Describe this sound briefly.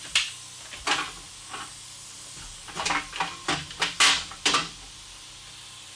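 Framing work with a pneumatic framing nailer on wooden studs.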